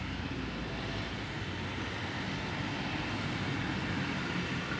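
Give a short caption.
Street traffic noise, with a motor vehicle's engine running steadily.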